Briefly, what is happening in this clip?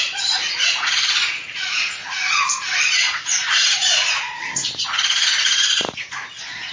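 Many caged parrots and other small aviary birds calling at once: continuous squawking mixed with quick high chirps.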